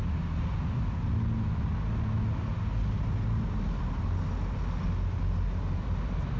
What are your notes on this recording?
In this audio you will hear many sounds such as the sounds of birds, passing trucks, passing cars, motorcycles and wind.